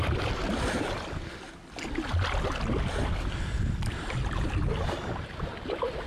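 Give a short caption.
Kayak paddle strokes.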